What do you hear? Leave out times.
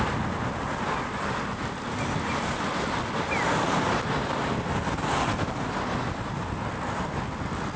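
Wind rumbling on the microphone of a cyclist's action camera while riding, with road traffic in the background.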